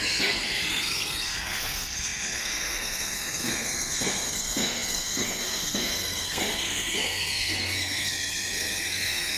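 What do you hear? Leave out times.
Footsteps crunching on loose gravel under a steady high hiss.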